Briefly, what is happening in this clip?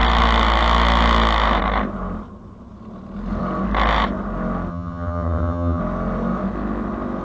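Car engine running slowly, heard through a bonnet-mounted camera.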